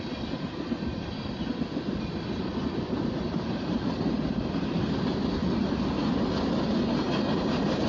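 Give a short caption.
Freight cars of a BNSF manifest train (tank cars and covered hoppers) rolling past close by: a steady rumble of steel wheels on rail with quick clicking over the joints.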